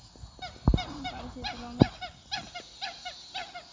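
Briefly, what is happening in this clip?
Birds calling.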